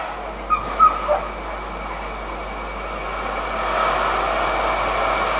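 Train noise on the main line dying away, with three short sharp sounds about a second in; the rumble of a train then builds again toward the end.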